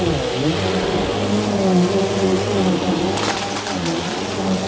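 Bissell bagless upright vacuum cleaner running on a rug, its motor pitch dipping and recovering as it is pushed about. Debris crackles briefly up the intake about three and a half seconds in.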